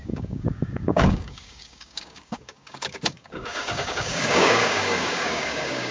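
Knocks and shuffling of someone getting into a car, with the car door slammed shut about a second in. About three and a half seconds in, the car's engine starts, flares up briefly and settles into a steady idle.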